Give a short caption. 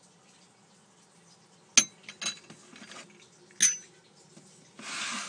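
Limoges porcelain demitasse cups clinking against their saucers as they are handled.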